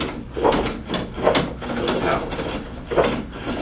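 Drive mechanism of a homemade motor-driven rotating-arm rig clicking and clattering in a steady rhythm, about two clicks a second, as it slowly turns a weighted arm around a vertical shaft at about 30 RPM on an under-6-volt drive.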